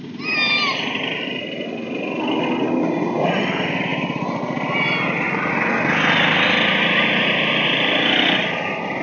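Street traffic: small engines of auto-rickshaws and a motorbike running close by, with scattered voices.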